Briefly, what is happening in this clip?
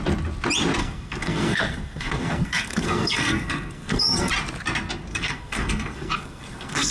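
Irregular knocks, clanks and scrapes of hands-on work at a steel utility trailer: tie-down straps being handled and boots climbing onto the trailer's metal deck against a heavy wooden blind.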